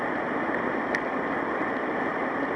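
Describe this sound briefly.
Steady rushing wind and road noise from moving along a road at speed.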